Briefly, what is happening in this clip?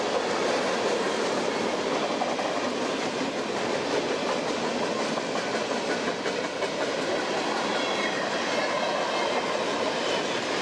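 Empty covered hopper cars of a long freight train rolling past at speed: a steady noise of steel wheels on rail, with a faint high ringing in the later part.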